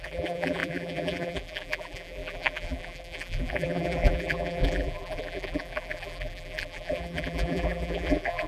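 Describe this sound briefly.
Underwater water noise heard through a GoPro's waterproof housing.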